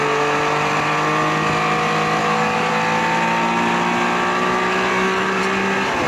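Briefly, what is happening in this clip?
1992 Johnson 60 hp two-stroke outboard motor running under load.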